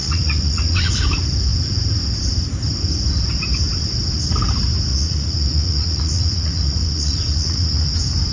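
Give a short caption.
A chorus of insects trilling in one steady, high continuous tone, broken only by a few very short gaps, over a low, even background rumble.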